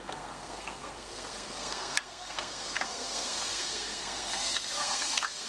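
Steady hiss of a working channel letter bending machine, louder for a while after about four seconds, with a few sharp clicks and knocks as bent strips are handled on its steel table; the clearest click comes about two seconds in.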